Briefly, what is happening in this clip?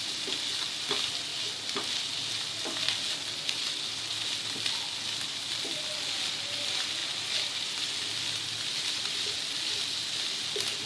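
Ground beef keema and onion-tomato masala sizzling steadily in oil in a frying pan while being stirred with a wooden spoon, with scattered knocks and scrapes of the spoon against the pan.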